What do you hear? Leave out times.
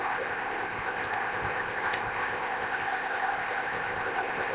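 Wind and tyre rush on a road bike descending at speed, growing steadily louder as the bike gathers pace, with several sharp clicks scattered through it.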